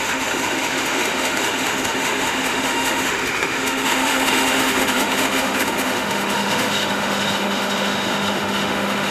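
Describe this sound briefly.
Drill press running steadily with a low motor hum while a freshly resharpened twist drill bit cuts into a steel plate, with a hiss of cutting over the hum.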